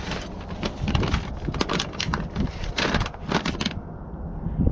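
Crinkling and rustling of paper and a plastic bag handled with gloved hands as a folded instruction sheet is pulled out and opened: a quick run of short, sharp crackles.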